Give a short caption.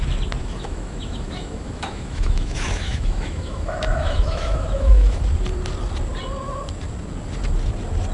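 Hand sewing: embroidery thread drawn through cotton fabric in a few soft swishes, with fabric handling.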